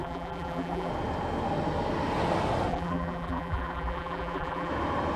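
Vehicles passing by. The noise swells and fades about two seconds in, and swells again near the end.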